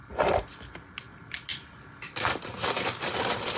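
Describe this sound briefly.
Pen writing on lined notebook paper: short scratchy strokes and taps.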